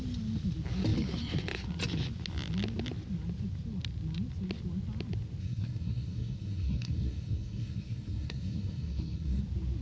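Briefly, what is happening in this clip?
Ram pickup truck driving on a gravel road, heard from inside the cab: a steady low rumble of engine and tyres, with many scattered clicks and knocks from stones and cab rattles and a few brief hissy patches.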